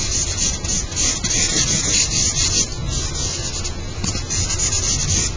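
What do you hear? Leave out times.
Charcoal stick scratching and rubbing across drawing paper in short, irregular shading strokes.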